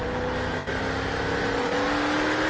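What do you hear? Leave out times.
Racing car's engine heard from onboard, accelerating hard with its pitch climbing steadily through each gear.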